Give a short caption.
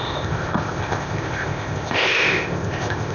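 Basketball bouncing now and then on an outdoor concrete court over a steady hum of city traffic.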